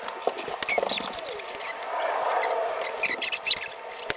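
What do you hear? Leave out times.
Plastic packing restraints being cut and pulled loose by hand.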